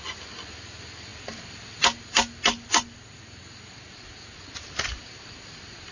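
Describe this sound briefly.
Hand-tool blows striking bamboo, heard as sharp knocks. A few single knocks come first.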